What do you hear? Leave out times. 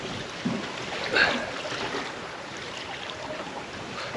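Choppy sea water lapping and slapping against the hull of a small boat, with wind on the microphone. A few short knocks and splashes stand out.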